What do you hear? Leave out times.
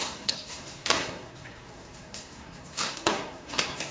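Long cardboard shipping carton being worked open by hand: an irregular string of short rips, scrapes and knocks of cardboard and packing tape.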